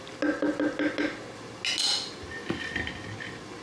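Wooden spoon stirring tortellini soup in a ceramic crock pot, knocking against the stoneware insert about five times in quick succession with a short ringing tone. A single sharper clink follows about two seconds in.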